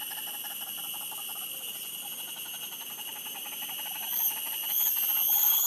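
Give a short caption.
Steady insect chorus.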